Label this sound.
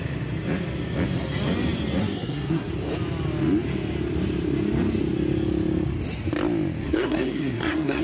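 dirt bike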